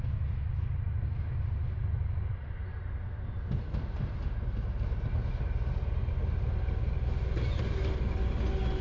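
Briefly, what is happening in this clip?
SM31 diesel-electric locomotive running light.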